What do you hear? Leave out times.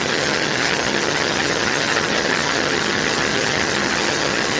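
River water rushing past.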